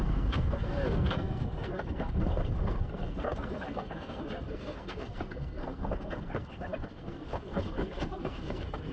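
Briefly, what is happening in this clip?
Wind rumbling on the microphone aboard a small sailboat, with scattered light clicks and knocks.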